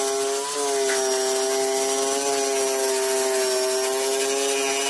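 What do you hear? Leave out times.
Makita jigsaw running and cutting through a thick wooden block, its motor whine wavering a little as the blade works through the wood.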